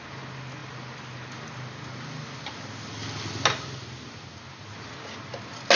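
Chopsticks scooping fried rice out of a steel wok over a steady hiss. A sharp clack comes a little past halfway, as the plate is set down, and loud metal clanks come near the end as the wok is lifted off the gas stove.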